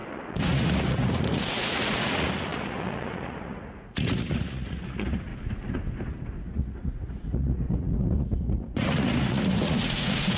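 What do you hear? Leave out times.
Röder Mega Shot single-shot mortar tubes (Bombenrohre) with shells bursting in the sky, in a run of cut-together clips.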